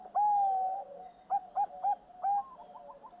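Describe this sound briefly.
Zebra dove (Bangkok-type perkutut) singing.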